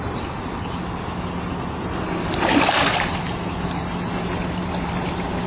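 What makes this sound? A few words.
insects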